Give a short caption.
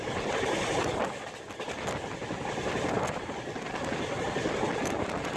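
Passenger train running at speed, heard from inside a coach: a steady rumble of wheels on rails with fine rapid clatter.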